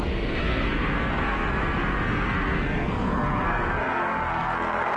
Sound effects > Natural elements and explosions
Bomb a FX
At first it sounds like an explosion but then it turns into a fantasy sound. Al comienzo parece una explosión pero luego se transforma en un sonido de fantasía.
blast, bomb, bomba, explosion, fantasy